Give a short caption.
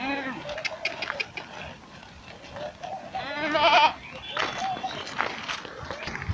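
Goats in a walking herd bleating.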